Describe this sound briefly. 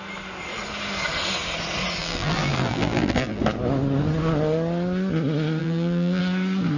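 Rally cars at full speed on a tarmac special stage, engines revving high and dropping in steps at each gear change.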